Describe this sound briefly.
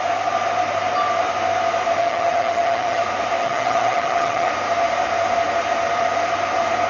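Cine film projector running: a steady whir with a constant high hum.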